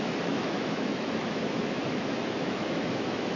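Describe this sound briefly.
Rushing water of a rocky jungle stream and its cascades, a loud steady wash of noise.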